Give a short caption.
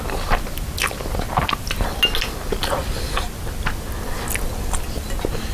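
Close-up mouth sounds of eating rice, egg curry and prawns by hand.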